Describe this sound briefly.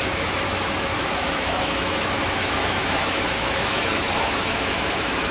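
Carpet extraction machine running steadily: a high vacuum-motor whine over a constant rush of suction air. The rush brightens and dulls a few times.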